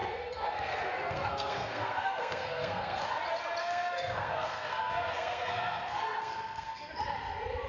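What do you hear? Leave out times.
A basketball bouncing repeatedly on a hardwood gym floor during live play, under shouting voices from players and spectators, all echoing in a large gymnasium.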